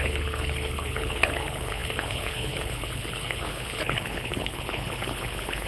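Chira piyaju, fritters of flattened rice and onion, deep-frying in hot oil: a steady sizzle with scattered pops and crackles.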